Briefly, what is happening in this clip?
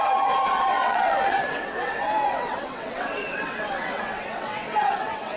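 Audience chatter between songs.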